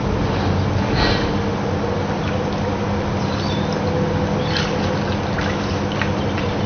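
Shallow river water trickling, under a steady low hum, with a few short high bird chirps about halfway through.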